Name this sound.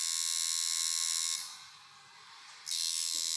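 tattoo machine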